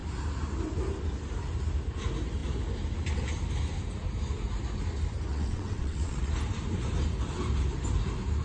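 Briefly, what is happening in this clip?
Covered hopper cars of a long freight train rolling past, their wheels running on the rails with a steady low rumble and a few sharp clicks.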